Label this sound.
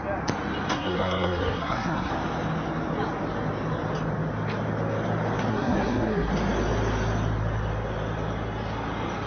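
engine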